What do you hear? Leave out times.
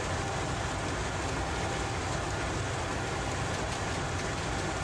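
Cab noise of a Škoda-built BDŽ class 44 electric locomotive running at about 120 km/h: a steady, loud rumble of wheels and running gear on the track, with a faint steady tone above it.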